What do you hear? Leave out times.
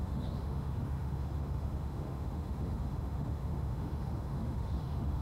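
Wind rumbling steadily on the microphone, with faint, scattered high bird chirps.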